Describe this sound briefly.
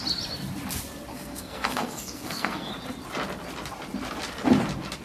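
Small birds chirping now and then.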